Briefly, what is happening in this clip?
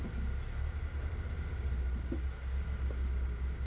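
A 4x4 off-road vehicle's engine running at low speed as it crawls along a rocky dirt trail. A steady deep drone is broken by a few sharp knocks.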